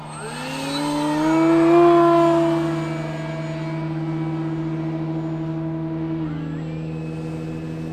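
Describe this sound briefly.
Electric motor and propeller of an RC model airplane flying overhead, a steady whine.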